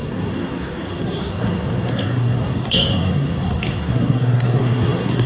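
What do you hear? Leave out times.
Eating by hand: wet squishing of fingers mixing vegetable pulao and beef curry on a steel plate, with a few sharp wet clicks, about four in all.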